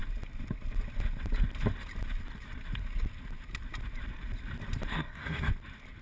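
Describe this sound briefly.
Wind buffeting the microphone on a downhill mountain bike ride, with tyres rolling over gravel and dirt and the bike rattling and knocking over bumps throughout.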